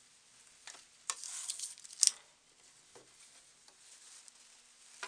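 Stretch fabric and tulle rustling as they are handled and fed under a sewing machine's presser foot, with a few light clicks and one sharp click about two seconds in.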